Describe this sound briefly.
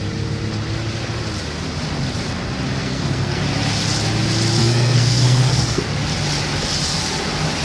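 A vehicle's engine running with its tyres driving through shallow floodwater, heard from inside the cabin. Water spray hisses up in louder surges several times.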